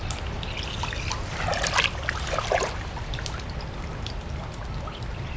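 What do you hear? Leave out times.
Rainwater trickling and pouring over a concrete patio and swirling down into a drain.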